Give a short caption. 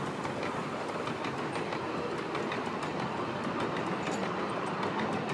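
Miniature railway passenger carriages rolling past close by: a steady rumble of wheels on the track, with many small clicks from the wheels crossing the rail joints.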